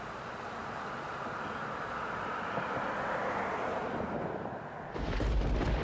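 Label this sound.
thunderstorm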